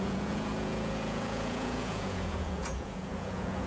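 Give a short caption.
1974 VW Thing's 1.6-litre air-cooled flat-four engine accelerating from a pull-away.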